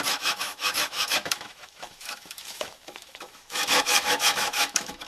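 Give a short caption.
A saw cutting through wood in long runs of quick, even back-and-forth strokes. It stops briefly several times before starting again.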